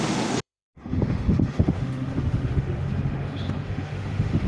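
Rushing of a flooded river that cuts off abruptly about half a second in. After a moment of silence, a vehicle's engine runs steadily as it drives, with wind buffeting the microphone in irregular low thumps.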